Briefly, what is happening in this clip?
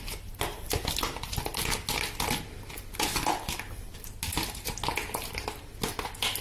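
A spoon stirring thick yogurt sauce in a thin plastic tub: quick, irregular scraping and clicking against the plastic sides, with the tub crinkling in the hand.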